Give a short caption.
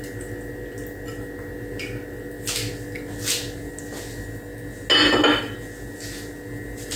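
A stainless steel bowl and dishes clattering on the kitchen counter.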